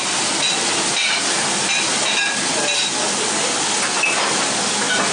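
Tuna steak sizzling steadily in hot oil in a frying pan, with repeated short metallic clinks of kitchen utensils and crockery.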